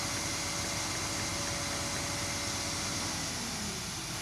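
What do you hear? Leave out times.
Diesel engines of a Hitachi Zaxis 350 hydraulic excavator and a concrete mixer truck running steadily side by side.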